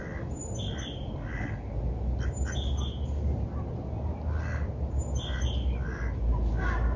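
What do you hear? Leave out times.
Birds calling over a low steady background.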